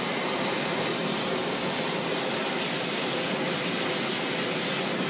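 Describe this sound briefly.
Lockheed L-188 Electra's Allison 501 turboprop engines running steadily on the ground: a constant roar with a high turbine whine that does not change.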